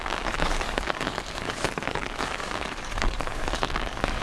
river Drava, Loka - walking, excavated gravel
rain drops, umbrella, flow of river water